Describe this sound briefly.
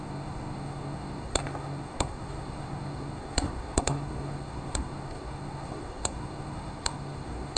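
Irregular single and paired clicks of a computer mouse and keyboard, about twenty over the stretch, over a steady background hiss.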